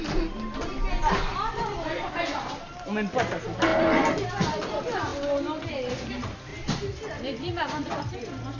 Rue du Stade, Piney, France - Le foyer au collège des Roises
Les sons du babyfoot, de la radio et de collégiens de Piney un vendredi matin.